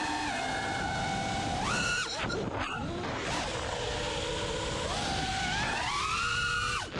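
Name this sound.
drone motors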